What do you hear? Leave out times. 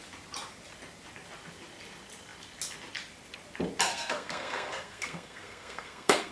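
Cat eating from a stainless steel bowl, with small ticking clicks of licking and chewing.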